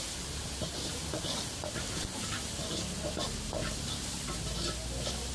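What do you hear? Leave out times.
Food sizzling and frying in a hot pan while a metal ladle scrapes and clinks against it as it is stirred.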